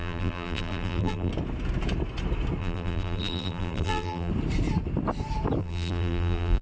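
Engine and road rumble of a moving bus heard from inside, with a short vehicle horn toot about four seconds in. The sound drops out briefly near the end.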